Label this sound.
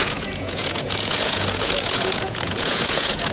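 plastic bag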